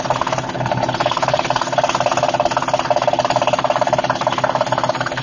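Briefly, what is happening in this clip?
Scroll saw running, its fine blade stroking rapidly up and down through thin plywood as a fretwork pattern is cut.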